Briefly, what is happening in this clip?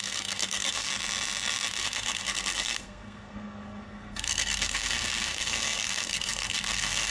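MIG welder laying two long beads on the steel door frame.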